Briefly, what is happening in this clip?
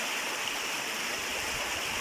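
Shallow, rocky river rushing steadily over boulders and stones: a constant, even wash of running water.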